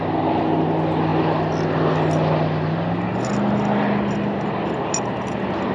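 A steady engine drone, its low hum stepping up slightly in pitch a little past halfway, over a rushing background noise, with a few faint clicks.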